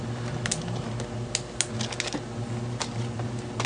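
Irregular light clicks and crinkles of a small bag of bee game pieces being handled, about seven sharp ticks, over a low steady hum.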